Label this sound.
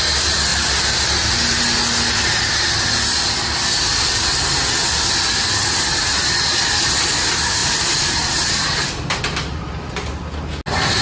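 pressure washer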